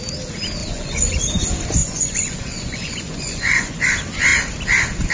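A brood of ducklings calling as they feed from a bowl, with scattered high peeps and then a steady run of calls, about three a second, from about three and a half seconds in.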